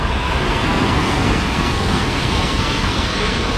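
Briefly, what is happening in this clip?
Sea surf breaking and washing up a pebble beach.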